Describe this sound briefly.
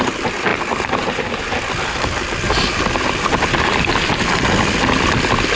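Fat-tyre mountain bike ridden over rough trail: tyre rumble and wind on the microphone, with frequent rattling clicks from the bike.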